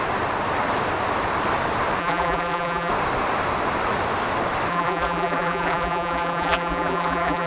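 A steady, loud rushing noise with no pitch and no rise or fall, and one faint click about six and a half seconds in.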